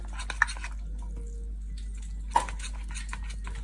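Steel spoon stirring wet flour batter in a glass bowl, soft scraping with a few sharp clicks of the spoon against the glass. A steady low hum runs underneath.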